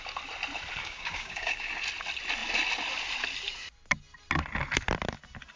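Seawater sloshing and hissing, then, from about three and a half seconds in, several heavy splashes and thumps as a gaff goes into the water and a kingfish thrashes beside the boat.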